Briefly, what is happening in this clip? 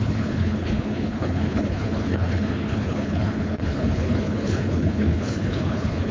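Double-stack intermodal freight cars rolling past at close range: a loud, steady rumble of steel wheels on rail. Thin high-pitched wheel squeals come and go over it.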